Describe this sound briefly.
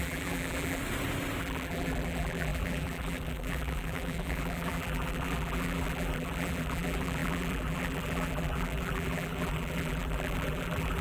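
Steady engine drone and tyre and road noise heard from inside a moving vehicle's cabin on a highway.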